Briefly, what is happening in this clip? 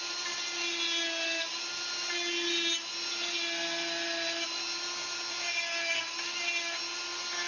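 Dremel rotary tool running at a steady speed with a continuous whine, its bit cutting small notches into a resin model part around a pin hole.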